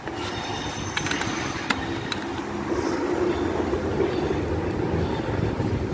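Train running on the rails, a low rumble that grows louder about halfway through, with a few faint clicks and short high squeaks about half a second in.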